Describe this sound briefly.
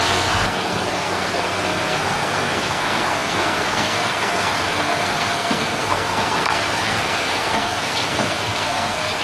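Steady rush of falling water.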